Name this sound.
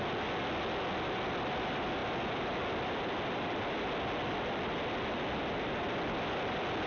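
wind noise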